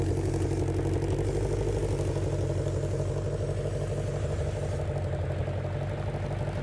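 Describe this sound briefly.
A 2020 Shelby GT500's supercharged 5.2-litre V8 running at low revs, with small rises and falls in pitch as the car creeps up a ramp into an enclosed trailer.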